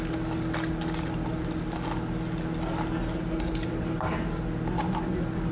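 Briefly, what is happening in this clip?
Spoon stirring a liquid yeast starter in a plastic cup, clicking against the cup's side.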